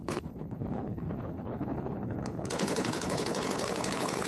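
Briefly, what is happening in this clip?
Vehicle-mounted machine gun firing in bursts of rapid automatic fire.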